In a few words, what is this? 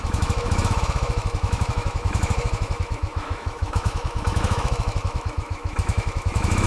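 motorcycle engine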